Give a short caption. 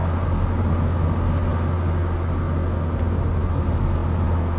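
Driving noise heard from inside a car's cabin: a steady low engine and tyre rumble, swelling louder a few times.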